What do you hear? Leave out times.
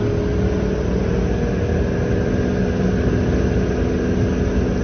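Car engine and road noise heard from inside the cabin: a steady low rumble, with the engine's pitch slowly rising and falling as it works up and down the road.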